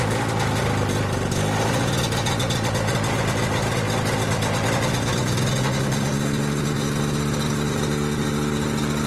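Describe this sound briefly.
Snedden M7 ultralight aircraft's engine and propeller running just after a start.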